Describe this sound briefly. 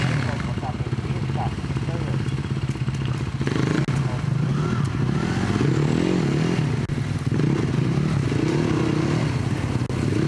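Dirt-bike engines running and revving as the bikes are ridden through thick mud, the engine note rising and falling with repeated bursts of throttle.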